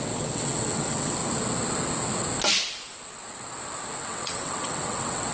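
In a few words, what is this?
pellet gun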